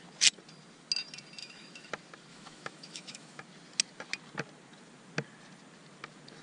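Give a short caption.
Metal climbing gear on a trad rack, carabiners and cams, clinking and clicking together in a quick irregular jangle.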